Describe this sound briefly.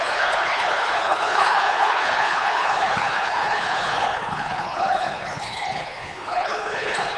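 Basketball bouncing on a hardwood gym floor amid indistinct crowd and bench voices echoing in the hall.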